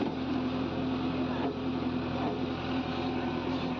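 JCB backhoe loader's diesel engine running with a steady, even hum.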